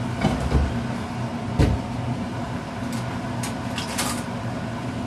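A few light knocks and clicks of things being handled in a kitchen, with a sharper knock about two seconds in, over a steady low hum.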